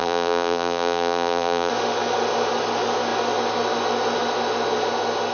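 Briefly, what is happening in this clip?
An AC TIG welding arc on aluminum, buzzing steadily with a mains-frequency hum.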